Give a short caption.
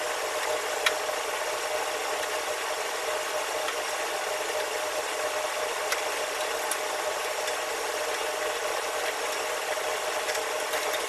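Steady machine whir with a constant hum in a commercial kitchen, with scattered sharp clicks and knocks as wok-range burner parts are scrubbed and handled.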